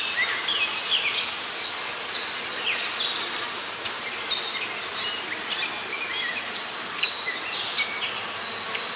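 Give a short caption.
Graphite pencil scratching on drawing paper in quick runs of short shading strokes, over a steady, high-pitched, finely pulsing whine.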